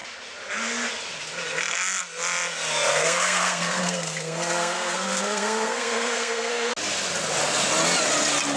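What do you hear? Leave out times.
Rally cars at speed on a gravel forest stage: engines revving hard, the engine note rising and falling through the gears, over the hiss of gravel thrown up by the tyres.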